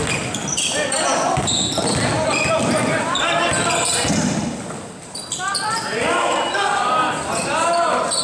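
Basketball being dribbled on a hardwood gym floor, with sneaker squeaks and shouting voices in a large, echoing gym. The squeaks crowd together near the end.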